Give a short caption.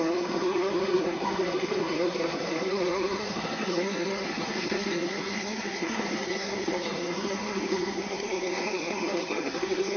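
G-scale model SD-45 diesel locomotives running a train around the garden track: a steady mechanical drone with a constant hum.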